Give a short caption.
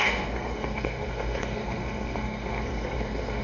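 Steady bubbling of food cooking in pots on an electric stove, broken by a few sharp knocks of cookware being handled.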